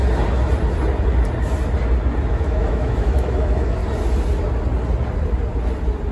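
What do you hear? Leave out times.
New York City Subway train pulling into the station and slowing to a stop, a loud rumble and clatter of wheels on rail that builds as it arrives.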